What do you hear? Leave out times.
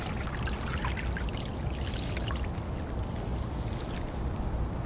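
A steady rushing, trickling noise like running water.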